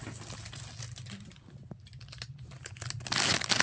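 Crinkling and crackling of a snack wrapper being handled, with scattered small clicks that build into a dense burst of rustling near the end, over a low steady hum.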